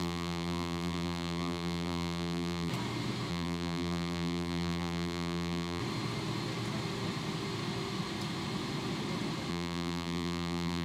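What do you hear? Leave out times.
Boeing 777-300ER's GE90 jet engines running at taxi idle, heard inside the cabin as a steady, even hum.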